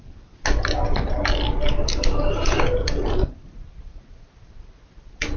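Plastic earcup housing of a pair of Logitech Bluetooth headphones being handled and fitted back together: a run of small clicks and rustles lasting about three seconds, then a single sharp click near the end.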